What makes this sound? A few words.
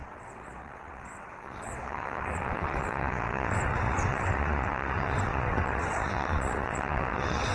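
bird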